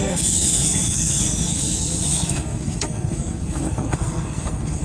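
Steady low motor drone with a fast pulsing texture. A hiss rises soon after the start and lasts about two seconds, and sharp clicks come about two and a half and three seconds in.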